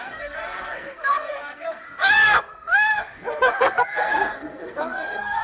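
Several people shouting and screaming while running from pursuers, with two loud, high-pitched screams close together about two and a half seconds in, amid excited overlapping voices.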